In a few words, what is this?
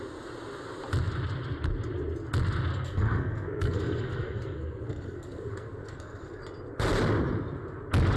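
explosion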